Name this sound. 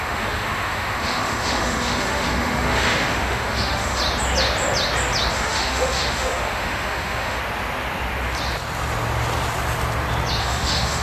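songbird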